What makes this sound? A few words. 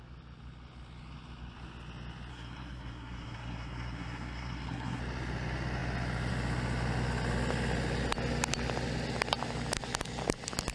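tractor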